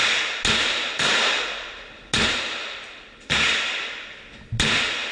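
Semi-automatic shots from an H&K 416 rifle converted to .22 rimfire: five single shots at uneven gaps of about half a second to a second, each followed by a long echo that dies away down the enclosed tunnel range.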